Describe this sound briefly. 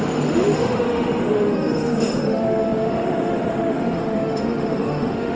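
A Gillig Advantage diesel transit bus with a Cummins ISL9 engine and Allison transmission running under way, with a whine that glides up and down in pitch.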